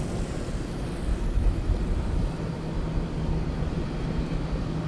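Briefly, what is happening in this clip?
Steady engine drone of fire apparatus running at the scene, with a low rumble. It cuts in abruptly just after silence.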